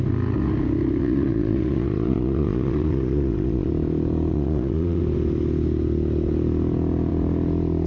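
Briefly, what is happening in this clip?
Sport ATV's single-cylinder four-stroke engine under way, revving up and down several times as the throttle is worked.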